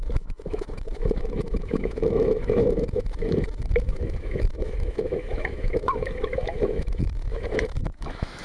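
River current heard through a camera held underwater: a loud, muffled, low rushing with a few knocks. It drops briefly and grows quieter near the end.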